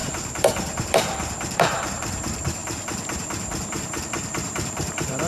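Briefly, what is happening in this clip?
Hammer blows on nails driven into a tree trunk to fix a metal sign.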